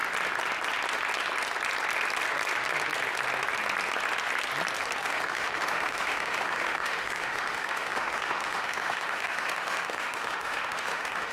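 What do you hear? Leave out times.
Audience applauding: a brief hush.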